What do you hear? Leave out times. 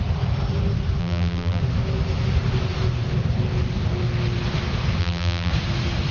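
Jet engines of a KLM Airbus A330-200 (General Electric CF6 turbofans) on landing. The roar starts faint and grows steadily louder as the airliner nears and passes.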